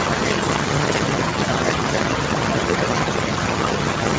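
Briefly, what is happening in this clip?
Shallow forest stream running over rocks.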